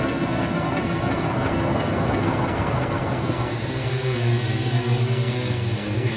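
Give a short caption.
Sulzer 12LDA28 diesel engine of a Romanian 060-DA (LDE2100) locomotive starting up.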